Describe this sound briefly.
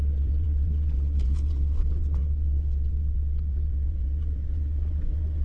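A car driving slowly on a rutted dirt road, heard from inside the cabin.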